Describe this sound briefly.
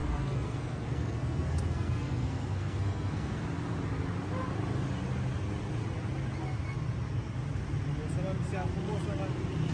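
City street traffic noise: cars and motorbikes running along the road, heard as a steady low din.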